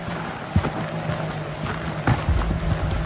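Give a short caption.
Footsteps of a walker at a steady pace on a dry grass-and-dirt track, over a faint steady low hum.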